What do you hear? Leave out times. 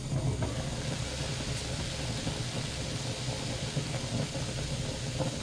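A pot of pork ribs and onions at a hard, rolling boil.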